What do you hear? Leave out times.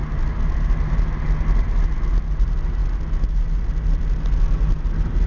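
Subaru Impreza 2.5RS's flat-four engine and road noise heard from inside the cabin while driving at a steady speed, a steady low drone.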